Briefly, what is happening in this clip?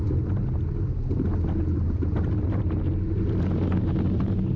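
BMW E36 3 Series engine running hard, heard inside the cabin with road and wind noise.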